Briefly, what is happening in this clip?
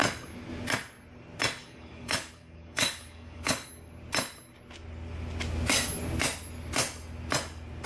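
Hand hammer striking a glowing-hot steel bar on an anvil, each blow sharp and ringing.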